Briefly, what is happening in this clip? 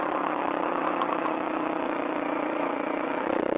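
Honda Monkey 125's air-cooled single-cylinder engine under way on a winding road, its pitch rising and falling repeatedly as the rider accelerates and eases off, with a few brief dips in sound along the way.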